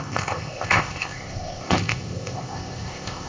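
Loose bricks knocking faintly a few times: four short, sharp clicks spread over a couple of seconds, the second the loudest.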